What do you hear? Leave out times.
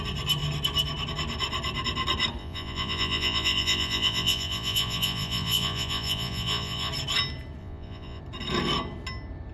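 Small hand file rasping back and forth across the steel threaded tip of a fork cartridge rod, smoothing a raised ridge on the thread.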